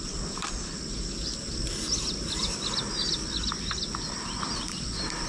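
Rural outdoor ambience: small birds giving short high chirps over a steady high-pitched insect drone and a low rumble, with one sharp click about half a second in.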